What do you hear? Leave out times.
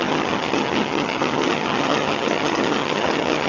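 Aerial fireworks display going off continuously, a dense run of rapid bangs and crackles with no let-up.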